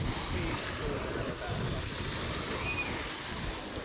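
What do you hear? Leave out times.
Wind buffeting the microphone over the steady wash of sea waves, with a few faint distant voices calling.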